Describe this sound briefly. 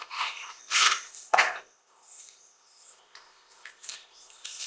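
Paper packaging rustling and crinkling in many short bursts as a paper envelope is handled and the folded paper leaflets from a phone box are opened and leafed through.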